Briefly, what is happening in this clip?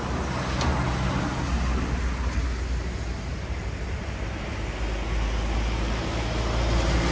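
City street traffic.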